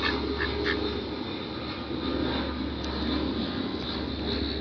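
White domestic ducks giving a few short quacks in the first second, over a steady low rumble that runs through the whole stretch.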